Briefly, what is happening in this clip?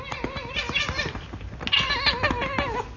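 Tabby cat yowling.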